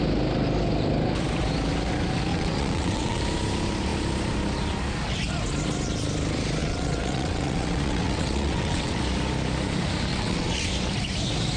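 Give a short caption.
A 9 hp gas go-kart engine racing around a track.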